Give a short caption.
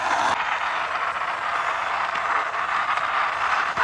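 Plastic wheels of a toy double-decker bus rolling along a rough concrete wall as a hand pushes it, a steady rolling noise that starts suddenly.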